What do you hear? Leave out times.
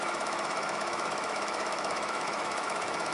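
Super 8 film projector running: a steady, fast mechanical clatter from the film transport, unchanging throughout.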